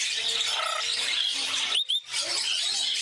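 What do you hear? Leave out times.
Pair of caged lories, one a rainbow lorikeet, calling continuously with harsh chattering screeches, broken by short high rising chirps a few at a time.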